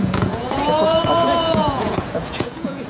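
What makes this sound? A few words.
football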